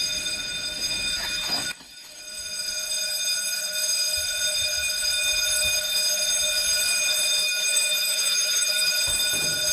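Building alarm sounding one continuous steady high tone, loud. It dips briefly about one and a half seconds in and then comes back.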